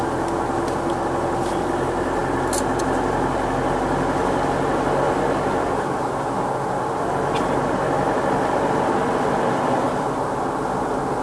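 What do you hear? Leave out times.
Steady drone of a car's engine and tyres on the road, heard from inside the cabin while cruising at an even highway speed.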